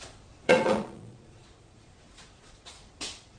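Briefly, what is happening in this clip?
Metal knocks and clatter of transmission parts being handled on a steel workbench: a sharp click.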